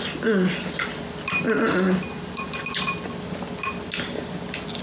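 Two short hummed "mm" sounds from someone eating, then several light clinks of a metal fork against dishes and a glass bowl.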